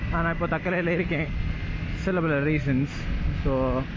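A man talking in bursts while riding a motorcycle, over a steady rush of wind and the low drone of the bike's engine.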